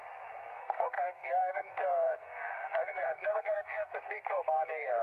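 A man's voice received over single-sideband on 10 meters through a Yaesu FT-818's small speaker: thin, narrow-band speech over a steady hiss, which comes up just after the start with the voice beginning about half a second in.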